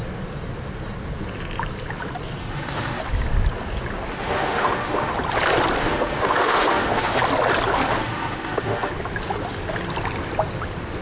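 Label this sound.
water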